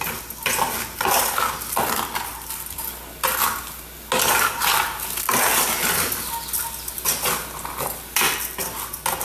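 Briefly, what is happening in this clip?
Metal spoon stirring raw rice and pequi in hot oil in a saucepan, with irregular scrapes and clinks against the pan. The rice sizzles faintly as it fries before the water goes in.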